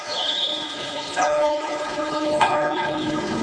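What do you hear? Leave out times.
Church bell tolling.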